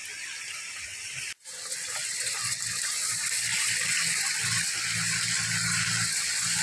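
Chicken broth boiling hard in a large metal pot over a wood fire, a steady bubbling hiss. It cuts out for a moment about one and a half seconds in, then comes back louder.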